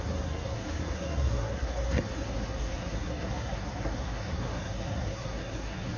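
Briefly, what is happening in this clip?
Steady mechanical hum of a delivery truck idling in the street, with a constant tone.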